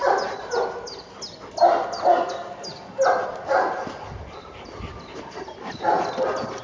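Leonberger dogs barking, in short pairs of barks every second or two with a longer gap before the last pair.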